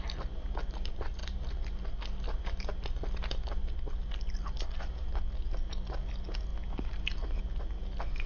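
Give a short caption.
Close-miked mouth sounds of eating shellfish: chewing and biting, with scattered wet clicks and smacks, over a steady low hum.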